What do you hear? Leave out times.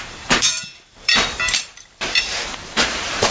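Old metal pieces, rods and knife blades, clinking as they are dropped and handled on a pea-gravel base. It is an irregular series of sharp clinks, several of them ringing briefly.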